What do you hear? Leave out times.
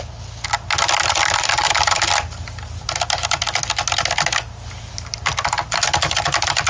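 Typing on a Razer Deathstalker V2 Pro keyboard with low-profile red linear optical switches. A few single keystrokes come first.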